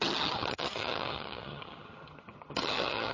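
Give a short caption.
Consumer aerial firework shells going up and bursting overhead one after another in a finale.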